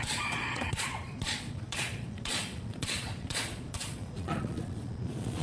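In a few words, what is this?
bark chopping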